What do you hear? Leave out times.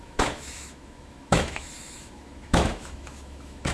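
A clip-on L-shaped corner cover being pressed and snapped onto a metal cubicle partition post by hand: a string of about six sharp clicks and knocks.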